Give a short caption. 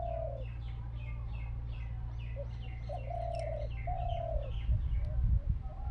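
A dove cooing in repeated short phrases of low, falling coos.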